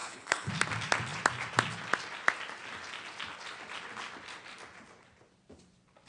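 Audience applause, with one person's claps close to the microphone standing out at about three a second; the applause dies away about five seconds in.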